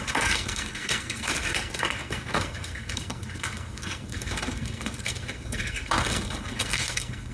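Vertical window blind slats faintly clicking, clacking and rustling against each other as a lop-eared rabbit pushes through and sets them swinging. A cluster of louder clacks comes near the end.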